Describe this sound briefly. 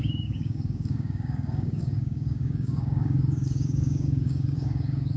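Small birds calling.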